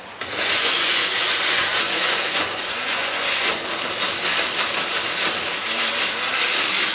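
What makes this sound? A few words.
blender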